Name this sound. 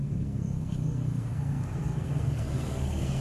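motor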